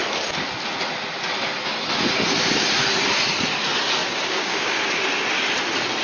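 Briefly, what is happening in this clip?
Heavy rain mixed with hail pelting hard ground and surfaces: a dense, steady hiss.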